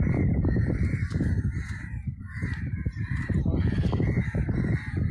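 Crows cawing again and again, one call about every half second, over a loud low rumble of wind and handling on the phone microphone.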